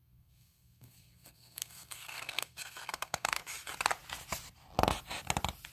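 Paper pages of a picture book being turned and pressed flat, rustling and crackling. The sound builds from about two seconds in and is loudest near the end, after a single soft click at the start.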